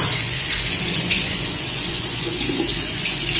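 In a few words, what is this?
water tap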